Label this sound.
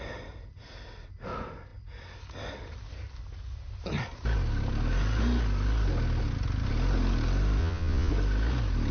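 motorcycle engine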